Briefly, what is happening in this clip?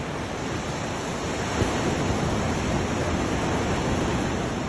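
Ocean surf: waves breaking and washing up the beach, a continuous rush that swells louder a few times.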